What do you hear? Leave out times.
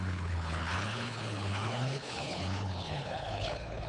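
Old Dodge pickup's engine revving up and down over and over as the truck spins donuts on snow, wheels spinning.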